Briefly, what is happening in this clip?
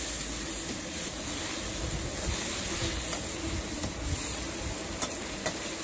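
Cooking sauce sizzling in a hot wok as diced chicken is stir-fried with a metal spatula.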